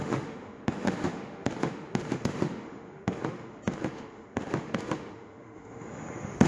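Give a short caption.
Fireworks display.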